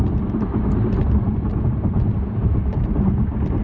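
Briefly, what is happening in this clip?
Steady road and engine noise inside a moving car's cabin, with quiet talking at times.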